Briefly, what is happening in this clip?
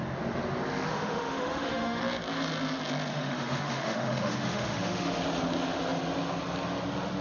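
A field of short-track Super Truck race vehicles running flat out around the oval, a blend of several engines. Their pitch swells and sinks in long waves as the pack comes past.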